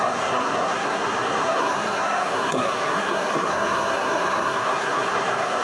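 Heat gun running steadily, a constant rush of fan-blown air, aimed at an aluminium RC engine case to heat it and loosen its bearing. A single sharp click about two and a half seconds in, and a fainter one shortly after.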